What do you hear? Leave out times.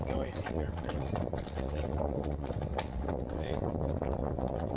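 Steady rumble of a moving ferry mixed with wind buffeting the microphone on the open deck, with no horn or whistle sounding.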